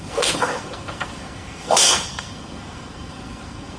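Two golf shots about a second and a half apart, each a sharp crack of a club striking the ball; the second is the louder. A steady hiss of rain runs beneath.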